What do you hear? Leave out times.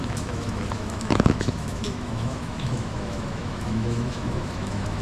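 Steady rain falling on wet stone paving, with a few short sharp taps.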